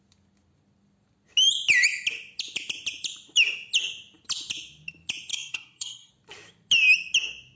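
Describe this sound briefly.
A salafanka, a strip of plastic bag stretched taut between the hands and blown at the lips, squealing short bird-like chirps, each a sharp high squeak that drops in pitch. Three chirps come first.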